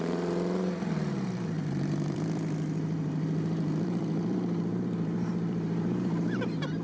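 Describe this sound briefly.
Suzuki Samurai's engine revving up.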